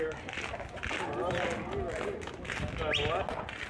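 Voices of spectators and players chattering and calling out at a baseball game, with a rising shout just after three seconds. About half a second later comes one sharp smack of the pitched ball at home plate.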